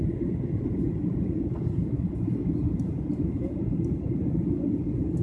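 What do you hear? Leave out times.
Steady low rumble of a jet airliner in cruise flight, heard from inside the passenger cabin at a window seat: engine and airflow noise with no change in pitch or level.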